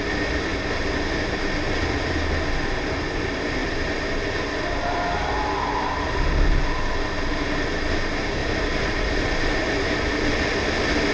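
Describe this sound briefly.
Honda Civic's B18C4 1.8-litre four-cylinder engine running under load at track speed, heard with steady wind and road noise on an outside-mounted camera.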